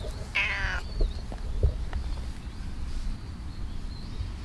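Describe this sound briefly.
Tabby cat meowing several times in short calls.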